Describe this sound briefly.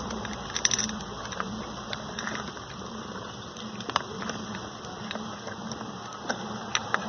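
Land hermit crabs' shells clicking and tapping against one another and against the shell food dish as they jostle over the food, with scattered small clicks that come in short clusters a few times. A faint low hum runs underneath.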